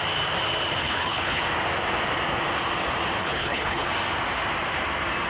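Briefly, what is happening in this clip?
Jet airliner on final approach: a steady engine roar with a thin high whine over it.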